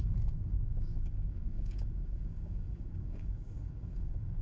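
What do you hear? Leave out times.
Steady low rumble of a car driving at low speed, engine and tyre noise heard from inside the cabin, with a few faint clicks and taps.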